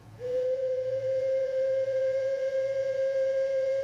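A wooden stopped-flute organ pipe blown by mouth, sounding one loud, steady note that starts about half a second in and holds. It takes forceful breath because the pipe came from an organ winded at a higher pressure.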